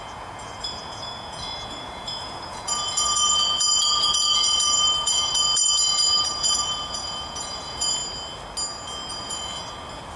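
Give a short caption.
Cowbells on the collars of grazing cows clanking irregularly as the cattle move their heads.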